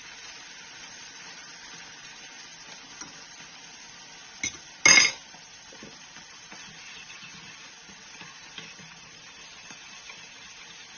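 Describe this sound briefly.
Monkfish tails frying in oil in a pan with a steady sizzle.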